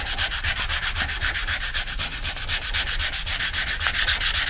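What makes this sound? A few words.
sandpaper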